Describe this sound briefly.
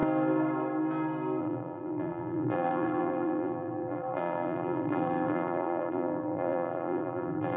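Two swinging bronze church bells, tuned to C and E-flat, ringing in full swing, heard close up from inside the belfry.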